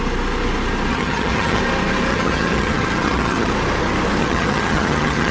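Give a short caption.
Dynapac CC522 double-drum asphalt roller running steadily, its diesel engine giving a constant low hum under a steady mechanical noise.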